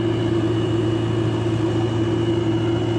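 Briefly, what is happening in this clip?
JCB 3DX backhoe loader's diesel engine running steadily as the backhoe arm digs and swings, with a thin steady high whine over it.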